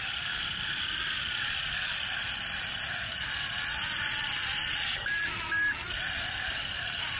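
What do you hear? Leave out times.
Small electric motors of a toy RC excavator whirring as it tracks and digs in sand, over a steady hiss.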